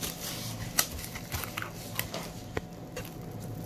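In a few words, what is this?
cling film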